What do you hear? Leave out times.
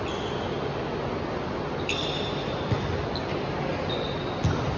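Volleyball rally in a gym: about five sharp smacks of the ball being hit, with short squeaks of sneakers on the hardwood floor, over steady hall noise that echoes.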